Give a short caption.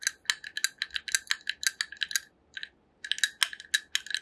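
A metal utensil stirring coffee and milk in a drinking glass, clinking against the glass.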